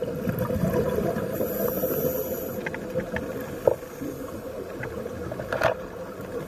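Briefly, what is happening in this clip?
Scuba diver breathing through a regulator underwater.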